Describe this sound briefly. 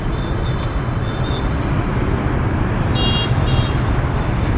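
Dense rush-hour traffic of many motorbikes and scooters with a few cars moving through an intersection: a steady rumble of small engines and tyres.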